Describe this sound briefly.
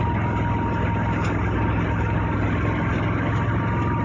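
Tracked eight-wheel Argo ATV's engine running steadily.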